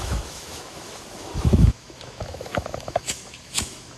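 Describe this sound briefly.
Handling and movement noise in the dark.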